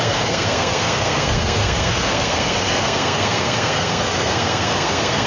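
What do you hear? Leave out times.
Water pouring over a large weir on a mountain stream: a steady, even rush of falling water.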